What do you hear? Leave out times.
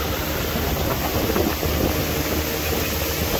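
An engine idling steadily: an even low hum with steady tones over it.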